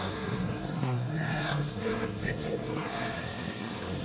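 A steady low motor drone runs throughout. Over it, a few short, high-pitched voices call out, about one and a half seconds and three seconds in.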